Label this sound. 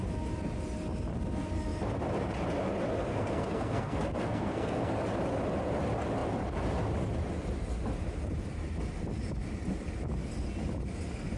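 train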